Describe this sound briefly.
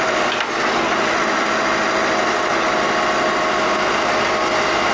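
Hydrema MX14 mobile excavator running steadily with a hydraulic whine as the tiltrotator grapple works. There is a small click.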